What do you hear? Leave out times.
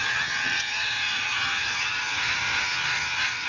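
Electric shaver buzzing steadily as it is run over the beard along the jaw and neck.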